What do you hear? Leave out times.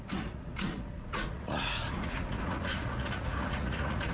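Semi-trailer landing gear being hand-cranked: a few separate knocks.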